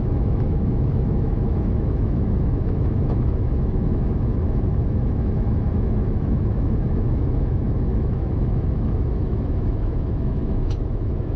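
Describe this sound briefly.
Airbus A380 cabin noise during the landing rollout: a loud, steady low rumble of the engines, rushing air and wheels on the runway.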